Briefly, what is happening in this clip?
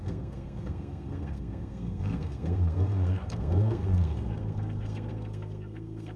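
Classic Mini engine idling as the car pulls up.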